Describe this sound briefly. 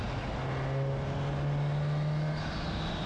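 Audi S3 (8Y) turbocharged 2.0-litre four-cylinder driving hard up a winding road. The engine note climbs under load and jumps in pitch at each of several gear changes, with turbo whistles coming and going over steady road and wind noise.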